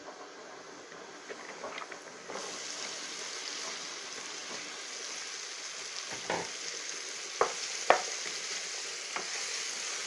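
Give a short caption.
Chopped okra sizzling as it is stir-fried in a frying pan, with a spatula now and then scraping and knocking against the pan.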